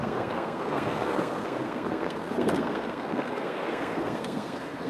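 Steady noise of wind buffeting the microphone of a rider cycling along a beachfront street, mixed with traffic, with one brief knock a little past the middle.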